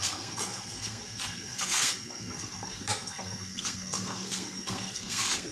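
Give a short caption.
Salmon soup broth simmering in a metal wok, stirred with a metal ladle. The ladle knocks and clinks sharply against the pan now and then.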